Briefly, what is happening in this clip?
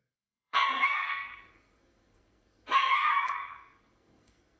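Chihuahua barking.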